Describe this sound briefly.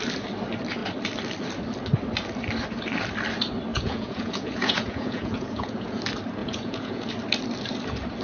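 Close-up eating sounds: chewing and wet mouth noises with crisp crackles as fried puris are torn by hand, over a steady low hum.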